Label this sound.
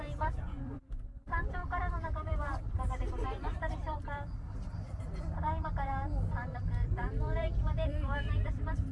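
cable car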